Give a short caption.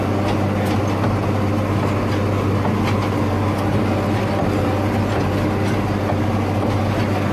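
John Deere tractor's diesel engine running steadily under load, heard from inside the cab as a constant low drone.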